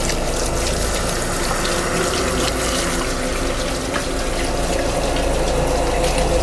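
Water running from a sink tap and splashing over hands being scrubbed, a steady hiss, with a low steady drone underneath.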